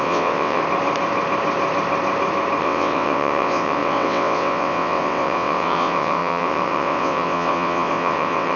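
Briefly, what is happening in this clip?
Inside a 2002 Blue Bird CS transit bus, its Cummins ISC inline-six turbodiesel and Allison automatic drivetrain hum steadily with a constant whine.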